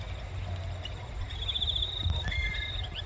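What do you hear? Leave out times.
Outdoor field ambience. An insect chirps steadily in a high, evenly pulsed tone.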